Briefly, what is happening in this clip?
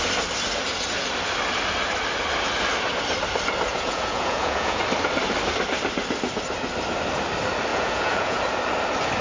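Electric-hauled freight train passing close, wagon wheels clattering over the rail joints with a steady rushing and wavering high-pitched wheel squeal.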